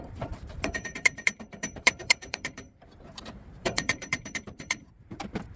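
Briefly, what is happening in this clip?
Hammer striking a sheet-steel AC blower housing and its motor mount: scattered metallic knocks.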